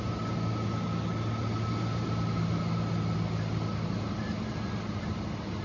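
Cessna 172's piston engine and propeller running steadily at low power, heard from inside the cockpit during the landing rollout. A faint high whine fades out about two and a half seconds in.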